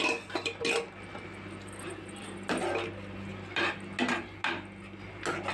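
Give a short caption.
Metal spoon scraping and clinking against a steel plate and a pan as fried breadcrumbs are tipped into sugar syrup and stirred.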